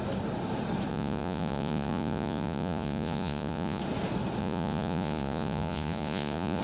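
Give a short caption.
Airbus A380 cabin noise at takeoff and initial climb, heard over the wing.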